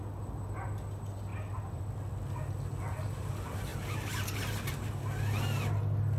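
Small electric RC rock crawler's motor and gears whining in bursts as it crawls over stone blocks, the pitch rising and falling with the throttle. Tyres scrabble on the stone. It gets louder in the second half, over a steady low hum.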